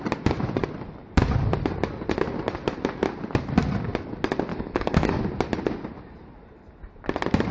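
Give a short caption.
Aerial fireworks display: a dense, continuous run of shell bursts and crackling stars.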